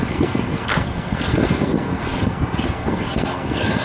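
Radio-controlled short course trucks racing on a dirt track: high motor whine rising and falling in pitch with the throttle, over a rushing background, with a sharp knock about a second in.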